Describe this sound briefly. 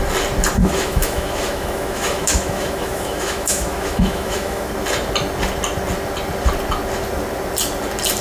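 Close-up eating of sweet, fruity cereal in milk: chewing, with scattered soft knocks of a wooden spoon in a glass bowl.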